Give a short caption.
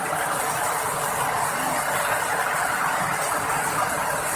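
Floodwater rushing fast through a narrow concrete drainage channel: a steady, even rush of turbulent water.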